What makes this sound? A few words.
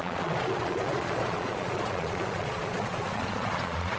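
rushing noise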